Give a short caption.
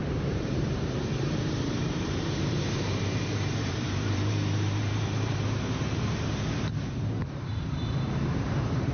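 Busy street traffic made up mostly of motorbikes and scooters: a steady, loud drone of small engines as they pass close by, with a car now and then.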